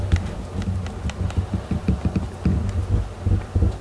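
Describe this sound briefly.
Cat biting and clawing a plush toy while rolling on a foam mat: irregular soft clicks, scratches and dull thumps.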